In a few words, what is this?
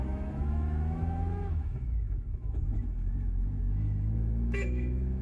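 car engine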